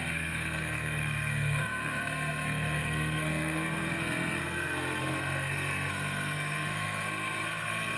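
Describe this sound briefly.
Stock car's racing engine heard from inside the cockpit at speed. Its pitch climbs.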